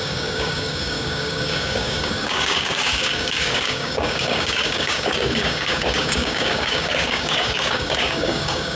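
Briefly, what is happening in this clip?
Off-screen handling of spice containers while seasoning.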